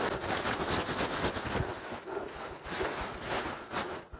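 Thin rain-fly fabric rustling and crinkling as it is swung and pulled over a pop-up tent, full of quick sharp crackles.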